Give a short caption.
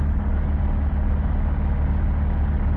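Zetor 7011 tractor's four-cylinder diesel engine running steadily under way, heard from inside the cab as a deep, even drone.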